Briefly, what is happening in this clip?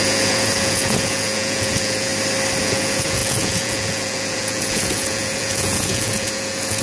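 Vacuum cleaner running steadily as its hose sucks bingo chips and fluff off a carpet.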